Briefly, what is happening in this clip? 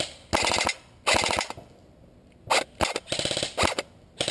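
Airsoft AK-74S replica firing in rapid full-auto bursts: about seven bursts of fast, evenly spaced shots.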